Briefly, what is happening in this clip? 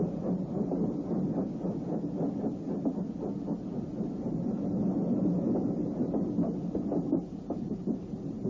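Steam locomotive working, with rapid, closely spaced exhaust beats over a continuous rumble.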